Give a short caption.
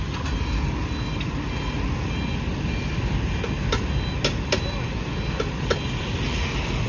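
Passing road traffic of cars and motorbikes: a steady low rumble with a few sharp clicks and ticks.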